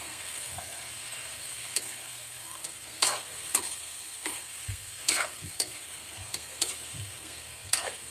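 Shrimp frying in oyster sauce in a metal wok, a steady sizzle under a metal spoon stirring, scraping and clinking against the pan at irregular intervals.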